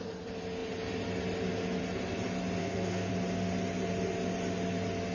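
CNC lathe running: a steady whirring machine noise with a couple of constant tones.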